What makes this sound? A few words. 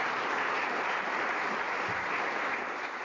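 applause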